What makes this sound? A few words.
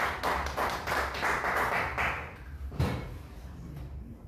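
applause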